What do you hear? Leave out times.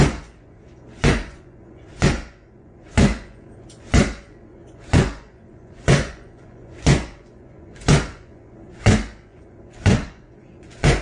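A taped rattan SCA sword striking a freestanding Everlast punching bag over and over in a pelling drill.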